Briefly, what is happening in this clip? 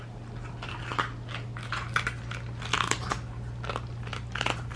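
A small dog chewing a hard dog treat.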